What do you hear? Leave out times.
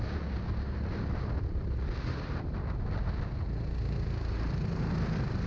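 Racing kart's engine heard onboard under heavy wind rumble on the camera microphone. Its pitch falls into the corners and rises again on the straight.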